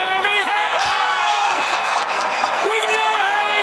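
A male television commentator's drawn-out exclamations over the steady noise of a stadium crowd.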